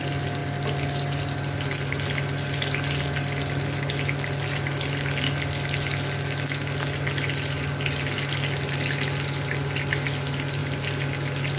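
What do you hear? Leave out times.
Karimeen (pearl spot) fish shallow-frying in oil in a pan on a low flame: a steady sizzle full of small crackles, over a constant low hum.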